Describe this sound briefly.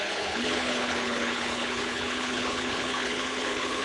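Vitamix 5200 blender motor running under a thick load of chickpeas and sesame seeds for hummus.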